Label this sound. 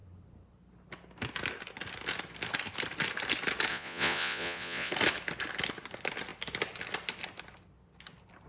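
plastic packet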